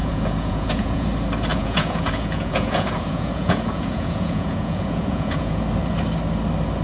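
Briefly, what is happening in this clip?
JCB 3DX backhoe loader's diesel engine running under load as the backhoe digs through soil and roots, with scattered sharp clanks and knocks from the bucket and arm.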